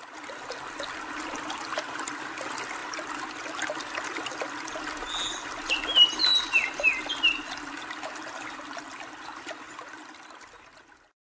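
Trickling, babbling stream water, with a few short falling bird chirps about halfway through; it fades in at the start and fades out near the end.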